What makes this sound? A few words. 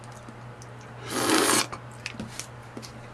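mouth slurping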